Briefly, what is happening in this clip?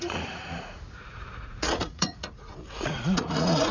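Knocks, rubs and clicks of a fish measuring board being picked up and moved about on the metal diamond-plate floor of a boat.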